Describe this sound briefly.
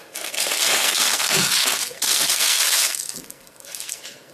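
Kitchen handling noises in separate bursts.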